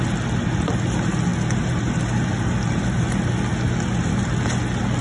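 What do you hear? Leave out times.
Whole shell-on shrimp sizzling and bubbling in sauce in a nonstick pan, with a plastic spatula clicking and scraping against the pan now and then, over a steady low hum.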